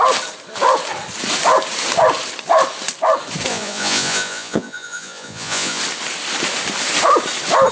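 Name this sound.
dog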